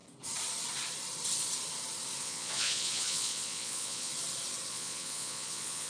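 Kitchen faucet running water into a plastic tub in the sink: a steady spraying hiss that starts under half a second in, after a brief first burst.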